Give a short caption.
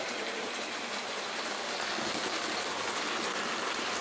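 Bachmann OO-gauge LNER Robinson O4 model locomotive and its slate-loaded wagons running on the track: a steady rattling hiss of small wheels with rapid fine clicks over the rail joints.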